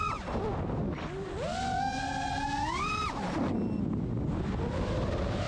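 FPV racing quadcopter motors whining as the throttle changes: the pitch climbs steadily for about two seconds, drops sharply a little before the roll, then rises again, over a rushing of prop wash and air.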